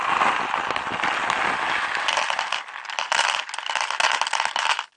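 Plastic bag of Purina Friskies dry cat food crinkling as it is handled, then dry kibble rattling out of it into a plastic bowl as a run of quick clicks that stops about five seconds in. This is the feeding sound that the cat knows and comes running to.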